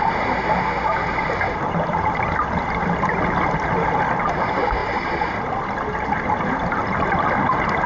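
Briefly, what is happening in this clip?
Scuba regulator breathing heard through a GoPro's underwater housing: a steady muffled rush of water.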